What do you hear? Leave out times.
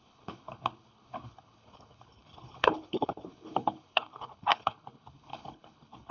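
Metal clinks and scrapes of a combination spanner's socket working a STIHL MS 194 T chainsaw's bar nut as the nut is turned and tightened.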